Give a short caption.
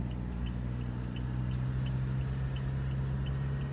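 A Toyota's engine running as heard from inside the cabin while driving.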